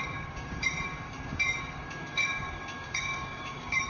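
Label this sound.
train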